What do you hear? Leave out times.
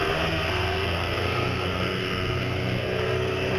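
Mini supermoto pit bike's small single-cylinder engine, heard from the rider's helmet camera, its revs rising and falling continuously as it is ridden hard through a run of corners.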